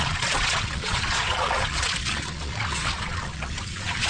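Sea water lapping and splashing against the side of a small outrigger boat in irregular slaps, over a steady low rumble.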